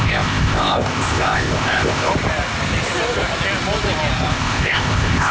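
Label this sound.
vehicle engine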